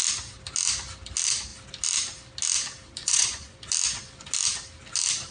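Wooden ratchet of the Ugears Truck UGM-11 rubber-band motor clicking as the winding lever on top of the cab is turned stroke by stroke, winding up the rubber band. Nine short bursts come at an even pace, about one every 0.6 seconds.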